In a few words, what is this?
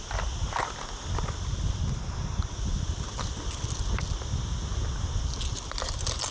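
paddle board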